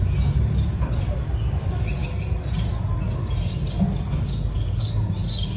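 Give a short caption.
Small cage finches giving short, high chirps, scattered and repeated throughout.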